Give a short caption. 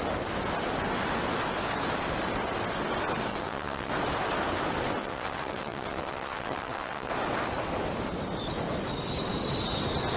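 Loud, steady wind rushing over the microphone of a camera on a bicycle descending a mountain road at speed.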